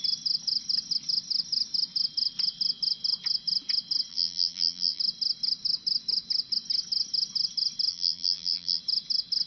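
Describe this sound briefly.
Insect calling, most likely a cricket or katydid.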